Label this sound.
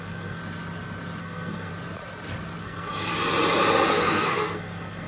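breathing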